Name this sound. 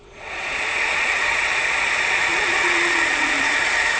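hair dryer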